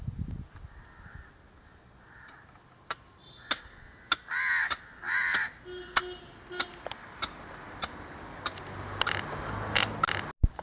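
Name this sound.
crow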